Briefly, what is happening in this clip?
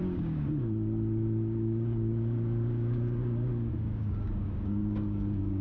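Rally VW Beetle's engine running hard at high revs, heard from inside the cabin.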